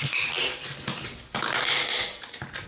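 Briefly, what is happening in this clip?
Trowel scraping and spreading thinset mortar on cement backerboard as floor tiles are laid, in irregular scraping bursts with short pauses between.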